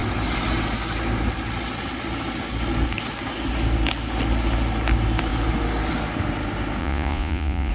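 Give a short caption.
Car engine and road noise heard from inside the cabin of a moving car, a steady low rumble.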